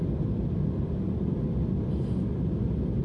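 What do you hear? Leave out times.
Steady low drone inside the cabin of an Embraer 175 airliner in flight: its two CF34 turbofan engines and the rush of air along the fuselage, heard from a window seat.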